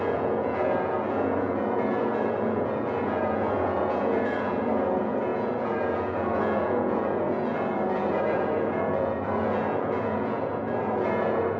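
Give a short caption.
Full peal of the Domtoren's hand-rung swinging church bells, all ringing together, heard from inside the bell chamber: a dense, unbroken clangour of overlapping strikes at many pitches.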